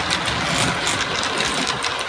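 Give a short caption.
HO-scale model train running on the track: the small electric motor whirring and the wheels of a short string of model boxcars and gondolas clicking and rattling on the rails.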